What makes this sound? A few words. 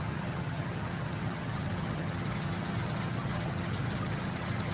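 hum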